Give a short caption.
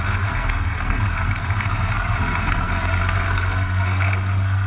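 Briggs & Stratton LO206 single-cylinder four-stroke kart engine running loud and steady as the kart laps the track.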